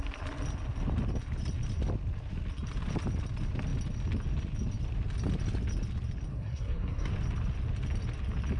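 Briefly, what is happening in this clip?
Mountain bike descending a dirt trail: wind buffeting the microphone with a heavy rumble, and the bike rattling and knocking over bumps throughout.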